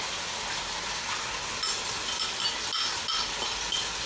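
Onion and tomato sizzling in a wok as a sardine-and-egg mixture is poured in. From about two seconds in, a spoon scraping out the ceramic bowl clinks against it about eight times, each clink sharp and ringing.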